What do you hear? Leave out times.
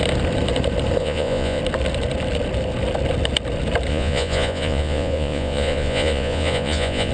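Mountain bike rolling fast over a gravel track: a steady rush of wind on the microphone and tyre rumble, with frequent small rattles and knocks from the bike as it runs over stones.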